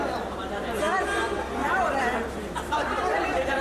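Indistinct chatter of several people talking over one another, with a low steady hum beneath.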